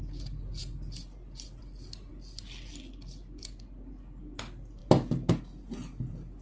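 Handling noise from a reassembled Polaroid SX-70 shutter unit turned over in the fingers: a string of small light clicks and taps of metal and plastic parts. A little past four and a half seconds in come two louder knocks close together, and a weaker one follows.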